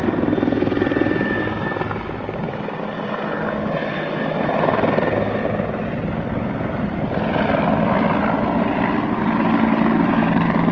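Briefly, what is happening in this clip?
Bell 412 twin-engine helicopter with a four-blade main rotor flying overhead: a steady, loud drone of rotor and turbine.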